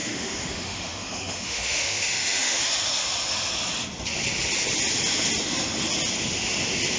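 Freight train of flat wagons rolling past at close range: a steady rumble of steel wheels on rail with a rasping, hissing noise that grows stronger about one and a half seconds in.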